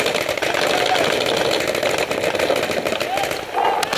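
Paintball markers firing rapidly, a dense, continuous rattle of shots.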